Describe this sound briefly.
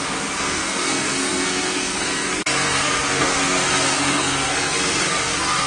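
iRobot Roomba s9+ robot vacuum running: a steady suction hum with a thin high whine.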